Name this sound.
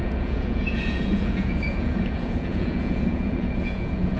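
rumble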